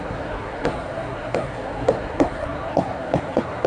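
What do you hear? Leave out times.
Chalk writing on a chalkboard.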